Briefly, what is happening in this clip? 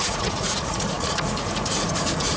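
Gloved hands patting and pressing raw minced meat flat on a wooden cutting board: faint, irregular soft pats and squishes.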